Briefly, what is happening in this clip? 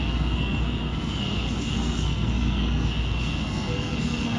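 A steady droning background hum.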